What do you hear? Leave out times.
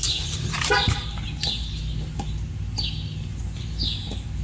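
A bird calling with repeated short chirps that fall in pitch, over a low steady hum, with a few faint clicks.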